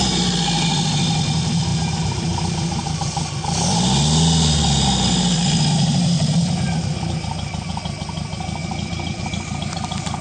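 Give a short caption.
Mercruiser 470 3.7-litre four-cylinder marine engine running on a stand.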